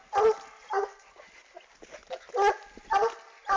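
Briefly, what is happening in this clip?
Hunting hounds baying while working a scent trail.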